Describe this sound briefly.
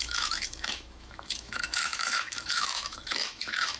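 Close-up eating sounds of a person biting and chewing marinated shrimp: wet chewing with clusters of quick, crisp crunches, coming in bouts with brief pauses between.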